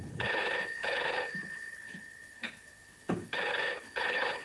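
Telephone bell ringing in the British double-ring pattern: two quick rings, a pause of about two seconds, then two more. A low rumble cuts off abruptly just before the first ring, and a few sharp clicks fall between the pairs.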